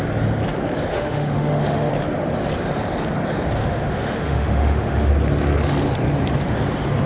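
Steady low rumble of road traffic with wind on the microphone; a deeper rumble swells about four seconds in.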